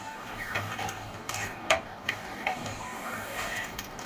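A metal ladle stirring rajma curry in an aluminium pressure cooker, clinking against the pot several times, with the sharpest knock about one and a half seconds in.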